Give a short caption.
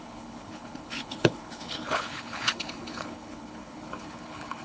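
Hands handling a small plastic battery pack case.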